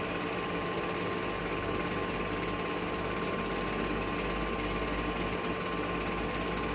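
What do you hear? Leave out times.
Film projector running: a steady mechanical whirr and clatter with a constant hum.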